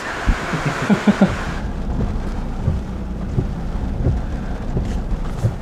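Steady rain hiss with a short laugh about a second in. After about two seconds the hiss drops away and a low, even rumble carries on.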